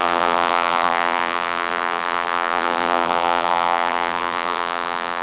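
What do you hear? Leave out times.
A road vehicle passing by close to the microphone.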